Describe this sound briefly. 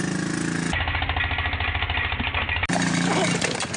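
Small four-wheeler (ATV) engines running and revving over several abrupt cuts.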